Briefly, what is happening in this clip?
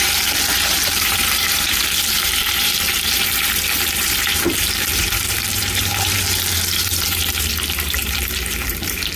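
Flour-dredged liver slices frying in hot oil in a nonstick skillet, sizzling steadily. A few sharp clicks of a metal spatula against the pan come through now and then.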